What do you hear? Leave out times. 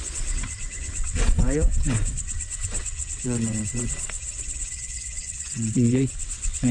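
Night insect chorus: a steady, high, rapidly pulsing trill.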